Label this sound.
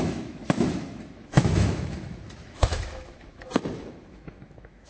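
fireworks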